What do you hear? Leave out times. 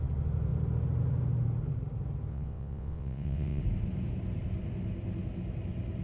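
Semi truck's engine and road noise heard from inside the cab on a wet road: a low, steady rumble that changes abruptly in character a few times.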